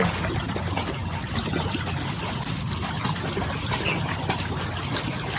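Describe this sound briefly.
Shallow seawater trickling and lapping over rocks at the shoreline, a steady wash.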